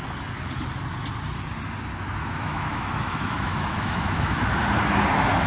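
A motor vehicle running close by: a steady low engine hum with road noise that grows louder over the last few seconds.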